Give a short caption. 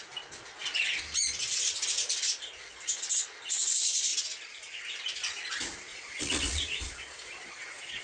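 Caged small parrots chirping and calling in short bursts throughout. A few knocks and rattles come from the wire cages being handled.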